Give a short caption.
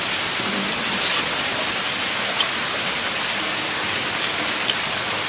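A steady, even hiss of background noise.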